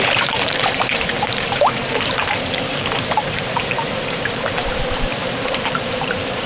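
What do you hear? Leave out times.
African elephant bull drinking.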